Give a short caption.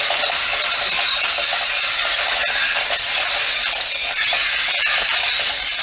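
Radio-controlled toy fighters' battery-powered bases whirring as they spin on their wheels across a tile floor, with a steady stream of sharp plastic clicks and clacks as the figures' arms and legs swing and strike. The noise starts suddenly and holds steady.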